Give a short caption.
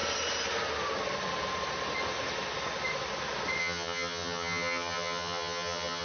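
Diesel shunting locomotive of the DB V60 class.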